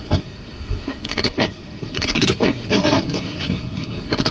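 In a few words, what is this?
cordless drill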